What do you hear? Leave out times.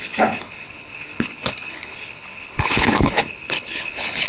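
Paper greeting-card panels handled and flipped by hand: scattered soft taps and rustles of cardstock.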